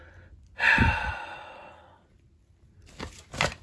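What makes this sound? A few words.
sigh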